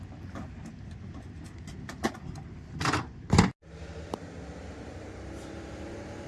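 Truck engine idling, with a few sharp knocks and two short loud bursts of noise about two and a half seconds in. After a momentary cut-out it carries on as a steady humming idle.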